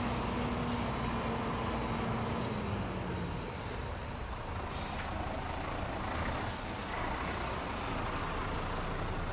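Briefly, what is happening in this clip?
MAN 19.343 truck's straight-six diesel engine running steadily.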